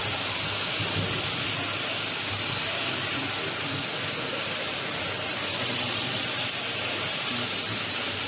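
Automatic bottle-filling machine running: a steady hiss with a low hum underneath.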